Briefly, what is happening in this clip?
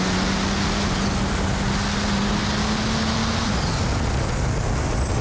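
Old Smokey F1 race truck's 6.7-litre Cummins race diesel with compound Garrett turbochargers at full throttle, heard from on board right behind the turbo.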